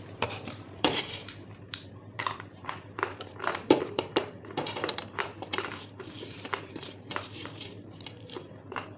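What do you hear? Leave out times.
Close-up chewing and crunching of crispy fried chicken lollipops, mixed with clicks against a plate.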